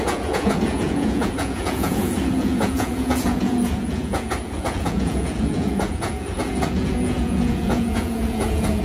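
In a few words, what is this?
train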